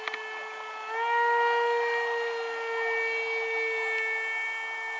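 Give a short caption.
Hobbyking Sonic 64 RC jet's 64 mm electric ducted fan in flight: a steady high whine.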